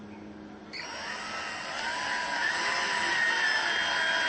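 Cordless drill driving a screw through a stainless saddle into a timber post. The motor starts about a second in and runs with a steady whine that grows louder as the screw goes in.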